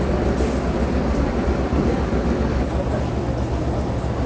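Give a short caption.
Outdoor street-market background: a steady low rumble under distant voices.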